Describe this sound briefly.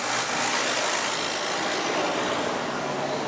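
Oldsmobile 307 V8 of a 1985 Buick Riviera running steadily just after a cold start, with a buzzing hiss from the carburetor.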